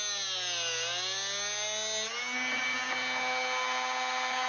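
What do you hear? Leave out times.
Drill Doctor 500X drill bit sharpener's motor running steadily with its diamond wheel grinding a split point on a twist drill bit.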